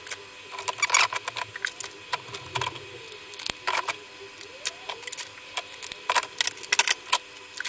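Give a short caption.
Sharp plastic clicks and knocks as toner cartridges are pulled from and pushed into the drum unit tray of a Brother MFC-9140CDN colour laser printer.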